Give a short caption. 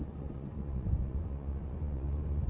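A car driving: steady low road and engine rumble.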